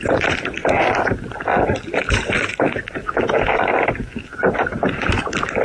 Canoeing on Loch Awe - Canoeing on Loch Awe
Alba / Scotland, United Kingdom, 7 May 2022